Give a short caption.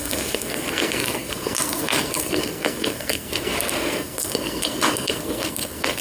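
Close-miked biting and chewing of a toasted bread sandwich filled with onion bhajiya fritters.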